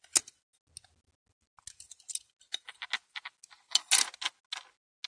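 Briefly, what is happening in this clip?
Scattered small clicks and taps of a die-cast metal toy crane and its lattice boom being handled and fitted together by hand.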